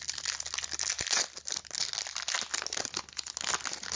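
Foil wrapper of a basketball trading-card pack crinkling and tearing as it is opened by hand: dense crackling, loudest a little over a second in.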